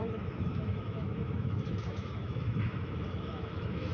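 Indian Railways passenger coach running slowly on the track: a steady low rumble of wheels and running gear, heard from the coach doorway, with faint passenger voices in the background.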